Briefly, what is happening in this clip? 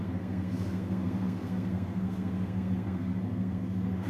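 A steady low mechanical hum, like a motor or engine running, holding an even pitch and level throughout.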